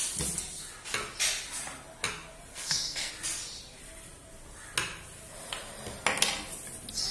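Cut cotton blouse fabric pieces being handled and smoothed on a tabletop: cloth rustling, with scattered light clicks and taps.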